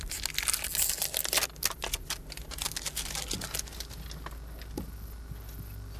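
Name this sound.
packaging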